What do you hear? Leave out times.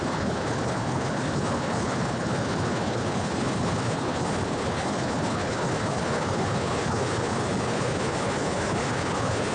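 Shallow rocky river rushing over boulders and small rapids: a steady, loud rush of water.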